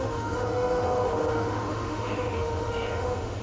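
A steady chord of several tones held for about three and a half seconds. It starts and stops abruptly, with birds chirping faintly above it.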